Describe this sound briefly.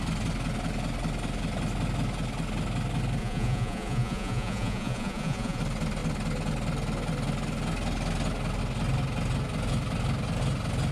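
Fiat 70-66 tractor's four-cylinder diesel engine running steadily at working revs while mowing, heard from inside the cab.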